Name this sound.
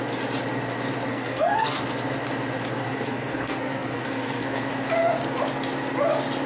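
puppy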